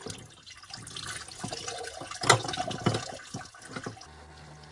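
Water splashing and dripping with irregular knocks and clatter, one knock louder than the rest near the middle. About four seconds in it cuts off, leaving a low steady hum.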